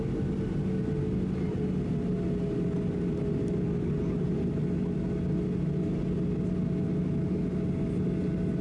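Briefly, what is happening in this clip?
Cabin noise inside a Boeing 737-800 taxiing, heard from a window seat beside the wing: the CFM56-7B turbofans running at taxi power, a steady drone with a low, even hum.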